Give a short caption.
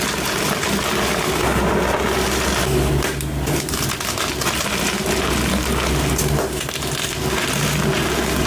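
Hands crushing and crumbling blocks of dyed gym chalk, a dense run of crunching and crackling as the blocks break apart and grind into powder.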